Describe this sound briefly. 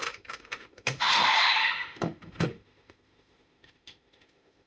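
Hard plastic toy parts of the DX Fever Slot Raise Buckle and Desire Driver belt clicking and scraping as they are handled and turned.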